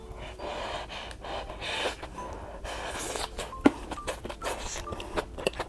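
Close-up eating sounds: a mouthful of udon noodles being slurped and chewed, with breathing through the nose. Light clicks of chopsticks throughout, and one sharp click about four seconds in.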